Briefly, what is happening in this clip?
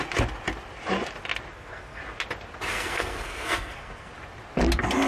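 Plastic bag crinkling and rustling as raw meat is unwrapped.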